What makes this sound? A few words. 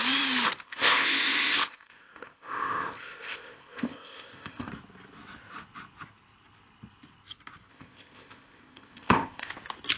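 electric drill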